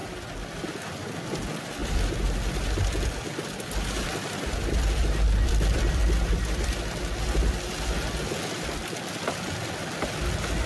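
Tofaş car driving in heavy rain, heard from inside the cabin: the engine's low rumble swells and eases several times over a steady hiss of rain and road noise.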